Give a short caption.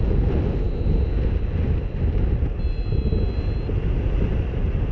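Airflow from paraglider flight rushing over the microphone: steady, heavy wind noise.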